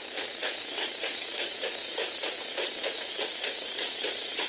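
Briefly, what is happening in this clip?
Lego Technic four-legged walking robot running: a Power Functions motor and plastic gear trains whir steadily.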